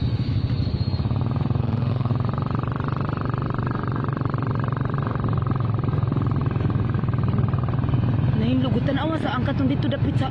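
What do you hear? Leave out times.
Motorcycle engine running steadily as it rides along, a constant low hum.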